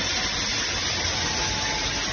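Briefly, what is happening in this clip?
Wire flattening rolling line running: a steady, loud machine noise with a faint low hum through it, unchanging throughout.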